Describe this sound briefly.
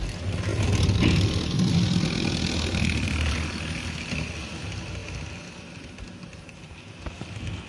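Electric model passenger train running along its track: a steady rattling rumble that swells and fades as it moves past.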